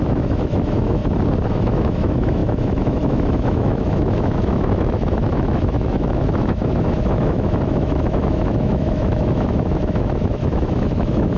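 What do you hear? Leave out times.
Steady wind noise on the microphone from riding a Honda Rebel 500 motorcycle at road speed, with a faint steady tone beneath it.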